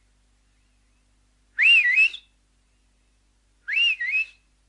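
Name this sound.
whistle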